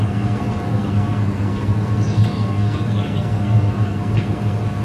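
A steady low mechanical hum, with a few faint, soft handling sounds as a hand reaches into a plastic pet carrier.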